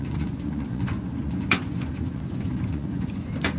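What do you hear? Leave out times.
Someone tending a small wood-burning stove and handling split firewood.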